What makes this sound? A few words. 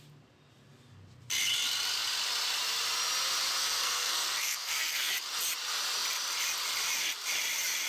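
angle grinder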